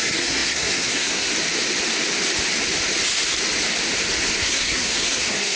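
Shallow rocky creek running steadily, water rushing over stones, with one brief louder swish about two and a half seconds in.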